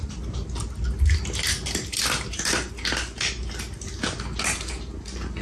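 Shiba Inu eating dry kibble: a run of irregular, crisp crunches starting about half a second in and stopping a little before the end, with a low bump as the crunching begins.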